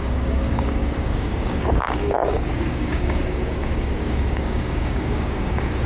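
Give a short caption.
A steady high-pitched trill of crickets.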